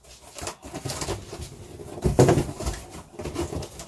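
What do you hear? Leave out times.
Flattened cardboard moving box being unfolded and folded into shape: irregular scraping, flapping and knocking of stiff cardboard.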